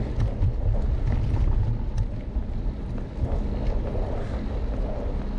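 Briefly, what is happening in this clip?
Wind buffeting the microphone of a camera riding along on a moving bicycle, as a steady low rumble with scattered clicks and rattles.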